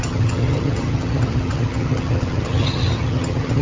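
Steady low hum of room background with faint, regular ticking several times a second; the spice pouring onto yogurt makes no plain sound of its own.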